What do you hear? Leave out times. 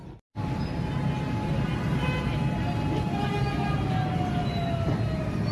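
Heavy city traffic rumbling.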